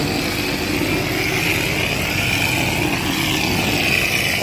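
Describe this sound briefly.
Compressed-air plaster spray gun hissing steadily as it blasts cement mortar onto a brick wall, the hiss wavering in pitch as the nozzle moves.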